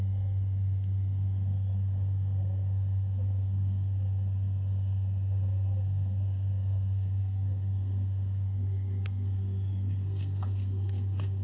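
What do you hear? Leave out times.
A small blade scraping and clicking as it carves into a bar of soap.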